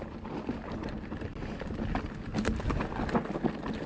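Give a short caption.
Electric enduro mountain bike (Lapierre GLP2) riding rocky singletrack: tyres running over stones with frequent clicks and rattles from the bike.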